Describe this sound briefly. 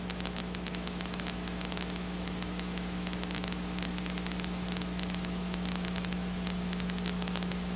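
Steady static hiss with a constant low hum and a few faint steady tones, and nothing else: the empty soundtrack of a silent home-movie transfer.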